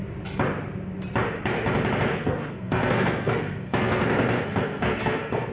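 Two metal spatulas chopping and scraping ice cream on the frozen steel plate of a rolled-ice-cream counter. Sharp clacks come as the blades strike the plate, about eight at uneven intervals, with rough scraping in between.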